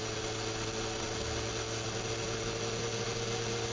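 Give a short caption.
BMW S1000R's inline-four engine accelerating through two quick upshifts.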